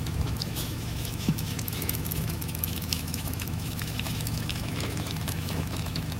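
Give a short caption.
Flemish Giant rabbit nibbling and chewing banana from a hand.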